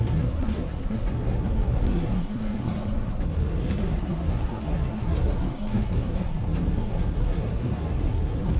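Volvo B9R coach cruising at highway speed, heard from the driver's cab: a steady low rumble of the rear-mounted diesel engine mixed with tyre and road noise.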